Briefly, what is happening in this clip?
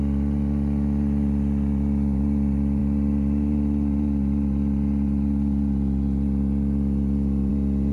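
Kawasaki Ninja ZX-25R's 249 cc inline-four engine idling steadily.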